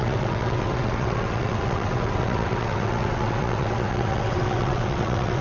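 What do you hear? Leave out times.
Heavy diesel fire engines running steadily: a constant low engine drone under a loud rushing noise.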